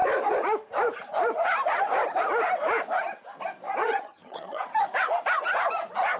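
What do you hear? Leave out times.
Many dogs barking and yelping together.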